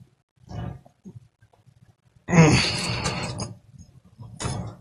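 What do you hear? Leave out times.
A man blowing out hard and sighing against the burn of an extremely hot chili chip in his mouth.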